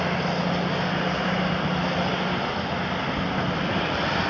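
Diesel engine of a Cat 352F hydraulic excavator, a 12.5-litre Cat C13, running steadily under hydraulic load as the machine swings and lifts its boom and bucket. Its steady drone weakens about two and a half seconds in.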